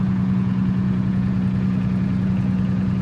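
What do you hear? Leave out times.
Diesel generator engine running steadily at constant governed speed, with a strong, even hum.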